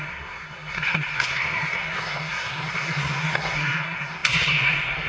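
Ice hockey play on a rink: skate blades scraping the ice and a few sharp clacks of sticks and puck, with a louder scrape about four seconds in, over a steady low hum.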